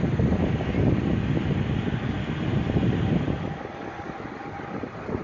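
Jet airliner's engines running loud as it slows on the runway after landing, mixed with wind buffeting the microphone. The engine noise eases a little after three and a half seconds.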